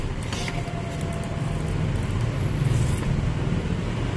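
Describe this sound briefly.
Light clicks and scrapes of disassembled angle-grinder parts being handled.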